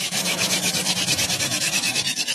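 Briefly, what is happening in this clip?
Hand-drill friction fire: a wooden spindle spun back and forth between the palms, its tip grinding into a wooden hearth with a fast, rasping squeak. It comes in four bouts.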